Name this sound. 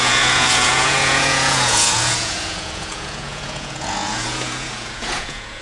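vehicle engine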